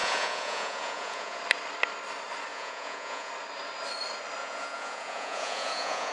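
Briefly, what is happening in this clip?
Two EMD GP-series diesel locomotives working under load as they pull a nine-car freight up a steep grade, getting louder as they draw near, with steel wheels squealing on the rails.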